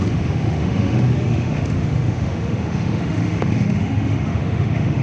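Steady rumble of street traffic: vehicles running along a busy town road, with a few faint ticks above it.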